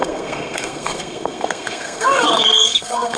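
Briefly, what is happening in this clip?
Skateboard and scooter wheels rolling over skatepark concrete, a steady rumble with a few sharp clacks.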